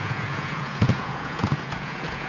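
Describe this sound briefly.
Model trains running on a club layout: a steady rolling rumble from wheels and motors on the track.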